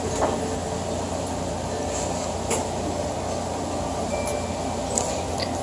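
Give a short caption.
Steady low hum of room background noise, with a few faint clicks.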